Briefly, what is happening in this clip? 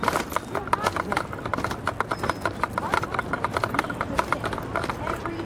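Footsteps of someone walking on a paved path, with indistinct distant voices throughout.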